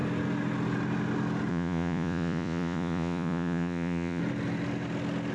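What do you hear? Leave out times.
Sonalika DI-50 RX tractor's diesel engine running steadily as the tractor drives through wet paddy-field mud.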